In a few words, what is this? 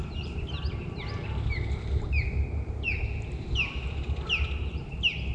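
osprey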